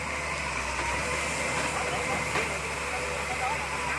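Barge-mounted excavator's diesel engine running steadily with a low hum while the boom swings and lowers the bucket toward the river.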